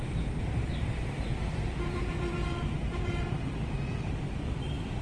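Outdoor background noise: a steady low rumble. A faint horn-like tone sounds from about two to three and a half seconds in.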